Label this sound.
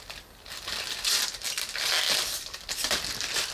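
plastic wrap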